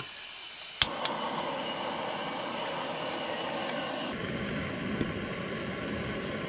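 A sharp click about half a second in, typical of a stove's piezo igniter, then the steady hiss of a canister gas stove burner.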